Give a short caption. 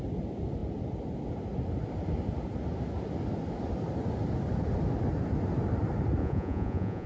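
Ocean surf breaking and washing up a beach, a steady rush that swells and eases, with wind rumbling on the microphone.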